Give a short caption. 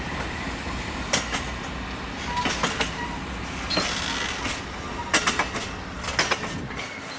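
Amtrak Downeaster passenger coaches rolling past as the train leaves the station.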